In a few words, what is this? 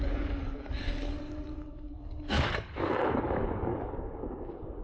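shotgun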